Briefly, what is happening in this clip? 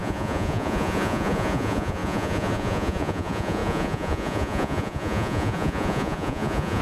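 Steady wind rush and propeller drone from a Skywalker FPV plane's electric motor in cruising flight, picked up by its onboard camera, with a faint steady high whine running through it.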